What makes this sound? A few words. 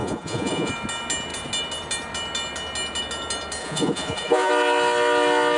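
train horn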